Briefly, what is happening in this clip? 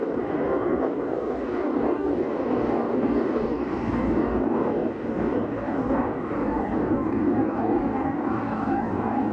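Erickson S-64 Air-Crane firefighting helicopter flying.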